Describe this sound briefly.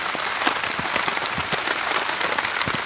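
Heavy rain falling steadily: a dense hiss full of sharp individual drop strikes, loud enough to drown out speech.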